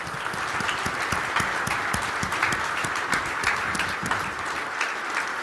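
A large audience applauding: dense clapping that starts abruptly and holds steady.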